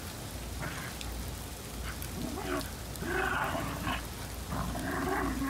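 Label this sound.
dog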